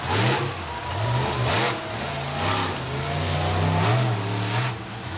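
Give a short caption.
Monster truck engine revving hard, its pitch rising and falling again and again as the truck climbs over and crushes a row of cars.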